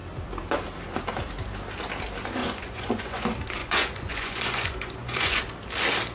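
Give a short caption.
Plastic packaging crinkling and rustling in the hands in several short bursts.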